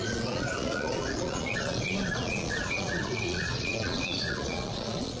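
A caged songbird singing a long run of short curved whistled notes, about two a second, with other birds chirping faintly behind.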